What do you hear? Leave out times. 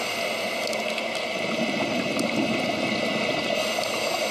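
A scuba diver's regulator exhaust heard underwater.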